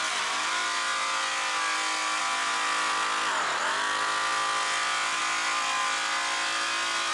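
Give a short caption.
Electric right-angle buffer running a yellow buffing wheel against an aluminum driveshaft, a steady high motor whine. Its pitch sags and recovers several times as the wheel is pressed onto the shaft and eased off.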